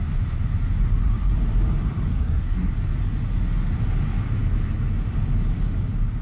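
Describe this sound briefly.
Deep, steady low rumble.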